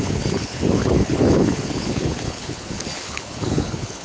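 Wind buffeting the microphone outdoors: a low, gusty rumble that swells and fades.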